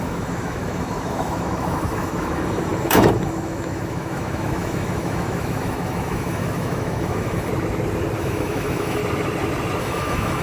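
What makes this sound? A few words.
tailgate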